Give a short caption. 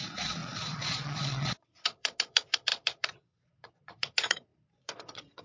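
Handheld angle grinder with a cutting disc running steadily as it cuts through a seized steel bicycle handlebar stem.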